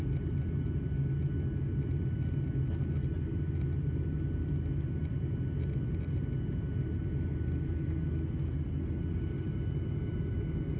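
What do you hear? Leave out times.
Jet airliner cabin noise during the climb after takeoff: a loud, steady rumble of engines and airflow, with a faint steady high whine over it.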